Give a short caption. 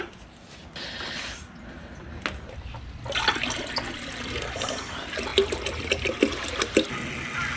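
Water splashing and trickling in a plastic bucket, broken by scattered sharp knocks of handling.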